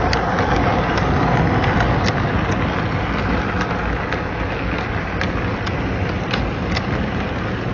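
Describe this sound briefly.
Electric model train running on its track: a steady rolling rumble from the wheels and motor.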